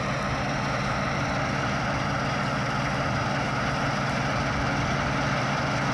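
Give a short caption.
New Holland TC56 combine harvester cutting and threshing rye: its engine and threshing machinery run steadily, growing gradually louder as the combine draws closer.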